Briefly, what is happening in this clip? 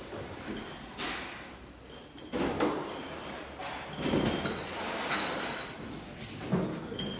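Empty glass bottles, plastic jugs and aluminium cans rattling and clinking together in a rolling recycling cart, in irregular bursts.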